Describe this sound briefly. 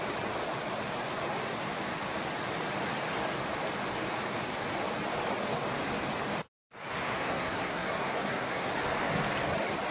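Torrential wind-driven rain in a thunderstorm microburst.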